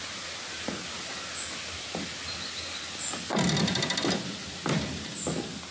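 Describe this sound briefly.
Rubber-soled high-top sneakers tapping and stepping on wooden footbridge planks.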